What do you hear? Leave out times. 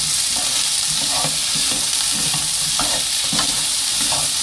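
Sliced cucumber and green onion sizzling in oil in a nonstick frying pan on lowered heat, stirred and tossed with two wooden spatulas that scrape and tap against the pan many times.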